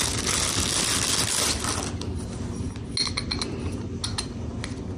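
Plastic packaging crinkling for about two and a half seconds, then one sharp click and a few lighter clicks as a gold candlestick's rod is set into and screwed onto its round base.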